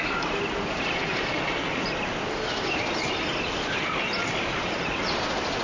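Woodland ambience: birds chirping in short calls, over a steady background hiss.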